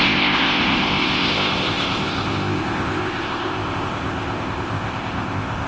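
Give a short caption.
New Holland FX48 self-propelled forage harvester running at work in standing maize: a low engine drone under the high hiss of its chopper and blower.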